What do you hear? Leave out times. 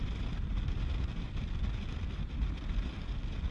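Wind rushing over the microphone at the bow of a moving motorboat, over the rush of water and the boat's running engine; the wind noise is steady and gusty.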